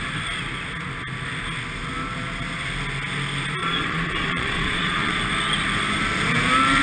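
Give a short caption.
Ski-Doo MXZ 600 XRS snowmobile engine running, its pitch rising and falling.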